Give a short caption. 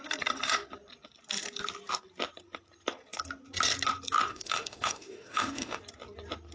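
Sticks of chalk being bitten and chewed: sharp, crisp crunches coming in clusters, with quieter chewing between them.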